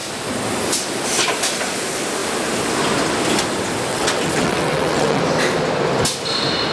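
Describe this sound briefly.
Plastic injection moulding machines running.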